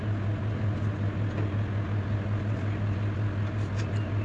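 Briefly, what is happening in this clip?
A steady low hum with even overtones, unchanging throughout.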